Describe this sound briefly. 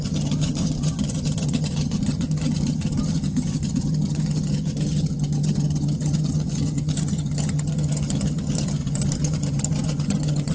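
Plymouth Barracuda's engine idling with a steady, rough low rumble.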